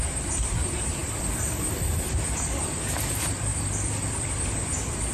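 Outdoor ambience: a steady low rumble on the microphone with a few soft thumps, and a faint high chirp repeating about once a second.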